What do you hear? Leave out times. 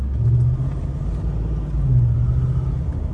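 Ford F-150 pickup driving, heard from inside the cab: a low engine hum and road rumble that grows louder as the truck picks up speed.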